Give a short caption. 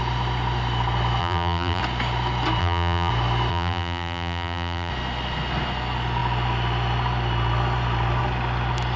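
Diesel engines of a Mahindra 595 DI tractor and a JCB 3DX backhoe loader running steadily at low revs, with a few light knocks.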